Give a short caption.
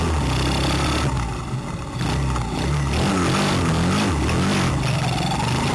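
Small dirt bike engine ridden along a trail, its pitch rising and falling as the throttle opens and closes.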